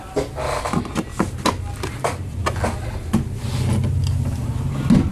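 Scattered clicks and knocks of handling as a TV's mains plug is pushed into a wall socket board. A low hum comes up about three seconds in, and one sharp click near the end is the loudest sound.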